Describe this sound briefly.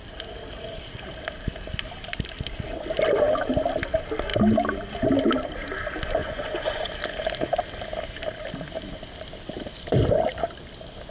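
Muffled underwater sound picked up by a camera below the surface: gurgling water with scattered dull knocks and thumps.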